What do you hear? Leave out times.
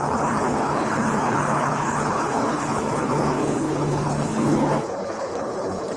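Steady drone of aircraft engines flying over the fire.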